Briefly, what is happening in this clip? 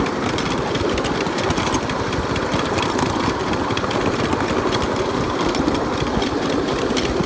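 Miniature live steam locomotive running along the track, its exhaust chuffing in a fast, steady beat with the rattle of the wheels on the rails.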